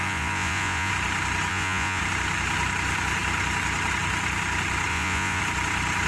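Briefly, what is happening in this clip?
Massey Ferguson 245 DI tractor's three-cylinder diesel engine running steadily under load, driving a coriander thresher. The thresher adds a constant whirring hiss as bundles of dried coriander are fed through it.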